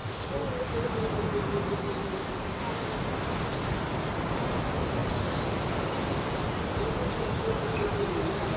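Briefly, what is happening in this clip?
An insect's continuous high-pitched buzzing trill, unbroken and steady, over a rushing background noise.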